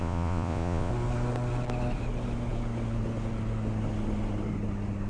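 Benelli TNT 300's parallel-twin engine running at a steady cruise under the rider, its note easing slightly from about halfway, with wind rushing over the microphone.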